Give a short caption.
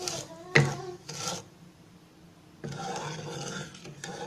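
Flat wooden spatula stirring sugar into water in a pan, its edge scraping the pan bottom in a series of short strokes.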